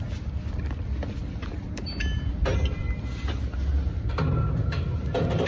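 Knocks and sliding scrapes from flat-pack desk parts being handled, with a short squeak a little over one and a half seconds in and the loudest clatter near the end.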